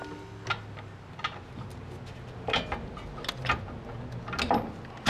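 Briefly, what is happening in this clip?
Half-inch air impact wrench driving in the brake caliper mounting bracket bolts.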